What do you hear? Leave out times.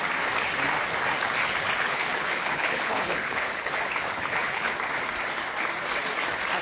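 Large audience in a hall applauding, a long steady round of clapping.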